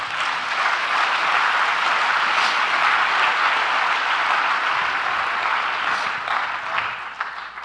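Congregation applauding, building over the first couple of seconds, holding steady, then dying away near the end.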